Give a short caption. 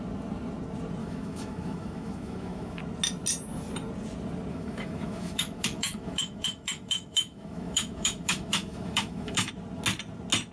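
Hand hammer striking red-hot steel guides clamped in a vise, shaping them around a square bar: a few blows.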